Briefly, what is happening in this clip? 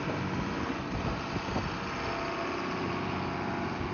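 A vehicle engine running steadily.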